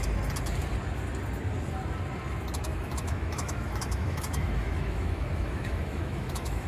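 Konami video slot machine spinning its reels again and again, with clusters of short high clicks as the reels stop, over a steady low casino rumble.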